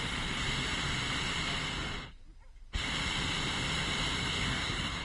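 Hot air balloon's propane burner firing: a loud, steady rushing blast with a high whistling tone in it. It cuts off a little over two seconds in, fires again less than a second later, and cuts off just before the end.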